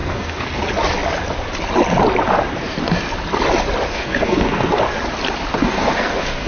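Kayak moving through flowing river water, with steady rushing water and irregular splashes from the paddle and hull.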